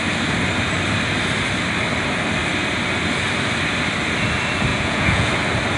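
Steady outdoor rushing noise with no distinct events, uneven low rumbling coming and going underneath.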